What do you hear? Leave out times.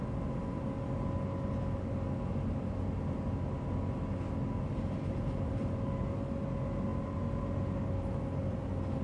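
Volvo B7TL double-decker bus under way, heard from inside the upper deck: engine rumble with a loud, hoover-like whine from its cooling fan.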